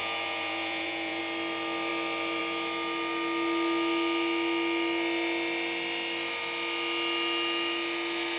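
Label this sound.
electric motor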